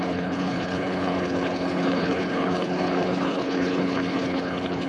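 Small engine-driven fire pump unit on a tanker running steadily at constant speed, giving an even, unchanging engine hum.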